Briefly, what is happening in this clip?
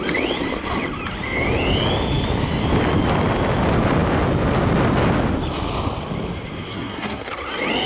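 Traxxas RC truck driving fast on asphalt, heard from a camera mounted on it: a steady rumble of tyre and wind noise, with the motor's whine rising in pitch again and again as the throttle is applied.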